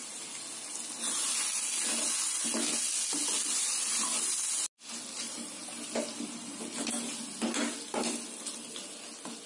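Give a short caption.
Chicken curry sizzling in a steel pan while a spatula stirs it, with the spatula knocking and scraping against the pan.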